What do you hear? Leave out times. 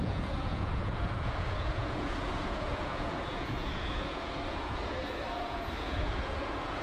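Rushing water and the rumble of a raft tube sliding down an enclosed plastic waterslide tube, a steady echoing roar inside the tube.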